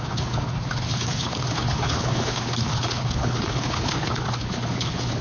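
Flock of feral rock pigeons cooing and feeding close by, with many quick sharp taps of beaks pecking seeds off the roof and wings fluttering, over a steady low hum.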